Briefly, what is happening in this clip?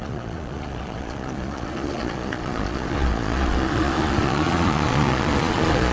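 Mercedes-Benz G-Wagon 250GD's OM602 inline-five turbo diesel running as the truck drives by, the engine note swelling as it approaches, fading away.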